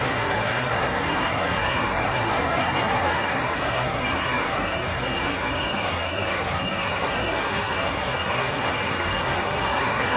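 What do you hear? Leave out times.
Construction equipment's warning beeper sounding a steady run of beeps over machinery running on a work site.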